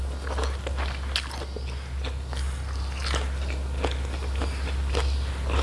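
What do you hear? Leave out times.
Close-miked eating sounds.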